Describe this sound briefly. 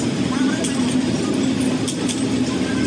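Loud, steady drone of workshop machinery.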